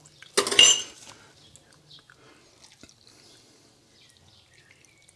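A single clink of a glass jar about a second in, with a brief ringing, then near silence. No pouring is heard.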